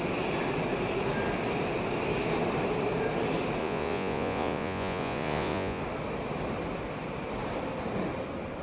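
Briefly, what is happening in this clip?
Moscow Metro 81-765 "Moskva" train pulling out of the station. Its electric traction drive whines, and a lower tone rises in pitch as it speeds up, with regular clicking from the wheels.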